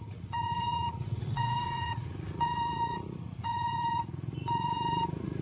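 Level-crossing warning buzzer beeping about once a second, each beep about half a second long, while the boom barrier lifts. Under it is the low running of idling motorcycle and scooter engines.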